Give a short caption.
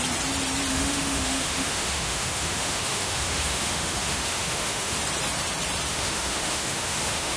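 Heavy rain falling steadily, an even hiss of rain with no break.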